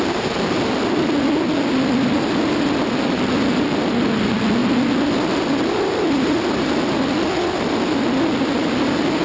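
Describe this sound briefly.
Loud, steady rush of wind on the microphone mixed with the drone of the ultralight tow plane's engine, which wavers up and down in pitch. It starts suddenly as the tandem hang glider's aerotow takeoff roll begins and carries on through the climb.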